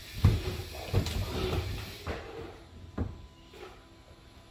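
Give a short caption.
Irregular knocks, clatters and scraping as someone climbs a fibreglass stepladder and pushes up a drop-ceiling tile.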